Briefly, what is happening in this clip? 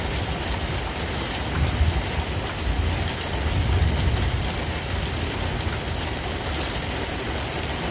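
Heavy thunderstorm rain falling steadily, with a few low rumbling swells.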